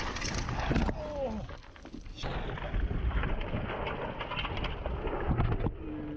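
Mountain bike going fast down a loose, dusty gravel trail, heard on an action camera with wind buffeting the microphone: tyres skidding and crunching on the dirt and the bike rattling over rocks, then a jumble of knocks as the rider crashes about six seconds in. Two short shouts, about one and a half seconds in and near the end.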